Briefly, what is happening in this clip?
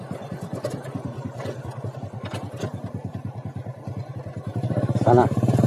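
Motorcycle engine running steadily on the move.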